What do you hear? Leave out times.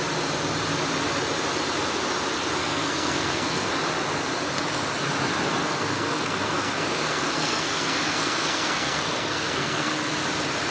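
Electric arc welding on the steel base of a ship's mooring bollard: a steady, even hiss of the arc that never breaks off.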